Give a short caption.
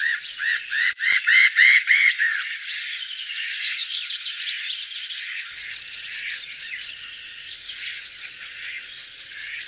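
A chorus of high animal calls: chirps, gliding whistles and quick runs of repeated notes, overlapping throughout, with no deep sounds beneath them.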